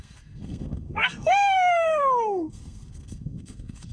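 A single loud, high-pitched vocal call about a second and a half long, jumping up sharply and then falling steadily in pitch, over a low rumbling noise.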